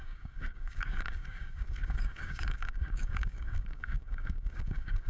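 Rapid knocking, scraping and rustling of a GoPro camera housing strapped to a small dog's harness, jolted with each stride while the dog's fur brushes over the case. Many quick knocks a second over a heavy, uneven low thumping.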